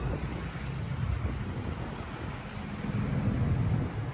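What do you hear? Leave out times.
Steady road traffic: a low rumble of passing vehicle engines with no single event standing out.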